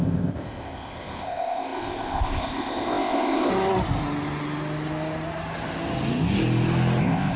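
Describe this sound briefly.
Engines of several performance cars in quick succession, with abrupt cuts between them.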